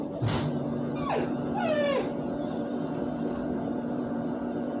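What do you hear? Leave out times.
Dog whimpering.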